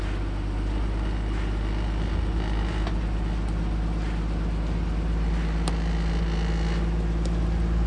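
Off-road vehicle's engine running at low, steady revs, with a few sharp clicks.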